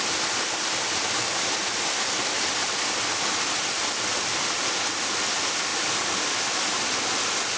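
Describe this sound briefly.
Mountain waterfall cascading over rock ledges and splashing into a shallow pool: a steady, even rush of falling water.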